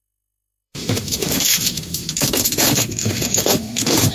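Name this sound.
keys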